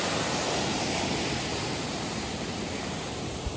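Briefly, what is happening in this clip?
Ocean surf breaking and washing up on the shore, a steady hiss.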